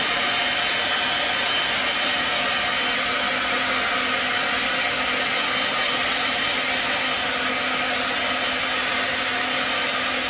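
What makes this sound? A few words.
hair dryer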